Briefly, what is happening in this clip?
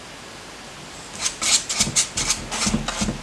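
Paintbrush stroking clear glue sealant onto a painted skateboard deck.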